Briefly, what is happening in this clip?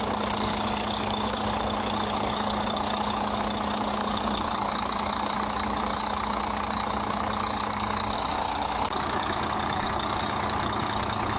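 Semi truck's diesel engine idling steadily, run after a fresh oil and filter change to check for leaks at the oil filters and drain plug.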